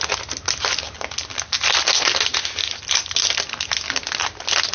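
Trading card packs and cards being handled: a quick, irregular, light crinkling and rustling, a little denser around the middle.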